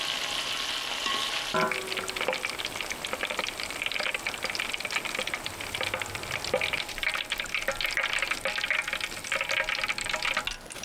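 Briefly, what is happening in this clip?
Crickets being mixed in a bowl give light clicks.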